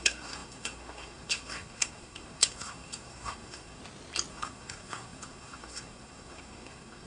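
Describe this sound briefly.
Close-up eating sounds: a person chewing and crunching a breakfast plate of bacon, hash browns, sausage, eggs and biscuit, with many irregular sharp clicks and crunches.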